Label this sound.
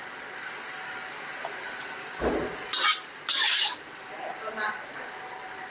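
wok spatula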